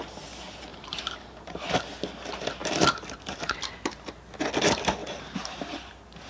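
Box cutter slitting the packing tape on a cardboard shipping box: irregular scratching, crackling and tearing as the blade runs along the tape, with sharp clicks and scrapes as the box is handled and turned.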